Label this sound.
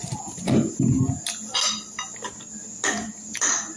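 fork and plate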